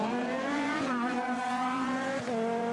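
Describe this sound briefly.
Hill-climb race car engines at full throttle, the note climbing in steps as the drivers shift up and dropping away as they brake and change down for the hairpin. An open sports prototype and a closed racing car take turns.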